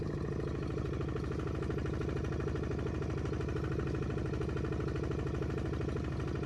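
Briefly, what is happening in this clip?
Kubota two-wheel walking tractor's single-cylinder diesel engine running steadily with an even, rapid chug.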